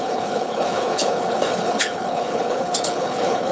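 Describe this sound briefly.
Two-drum Probat sample coffee roaster running: the drum turns with the beans tumbling inside and the motor and fan hum steadily, during the drying stage of the roast.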